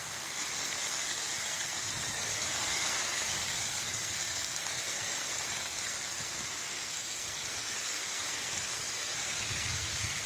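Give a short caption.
Heavy downpour with wind, falling steadily on a flooded rice paddy.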